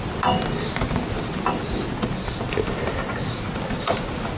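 A few faint, sharp metallic clicks of a bolt and hand tools against a motorcycle frame as a crash bar bolt is lined up, the sharpest about four seconds in.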